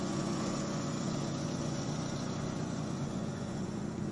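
Honda D16 single-overhead-cam four-cylinder engine in a classic Mini idling steadily at an even pitch.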